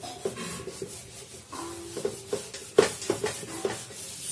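Whiteboard being wiped clean: dry, scratchy rubbing strokes with a few short squeaks, which stop abruptly near the end.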